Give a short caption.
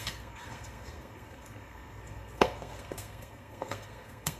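Metal tongs clicking and tapping against a stainless skillet while chicken tenders are transferred into a creamy sauce.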